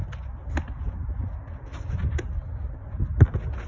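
A football struck and caught in a goalkeeper drill: several sharp thuds of ball on boot and gloves, the loudest near the end as the keeper dives to save, with the thump of his landing on the artificial turf. A steady low rumble of strong wind buffets the microphone throughout.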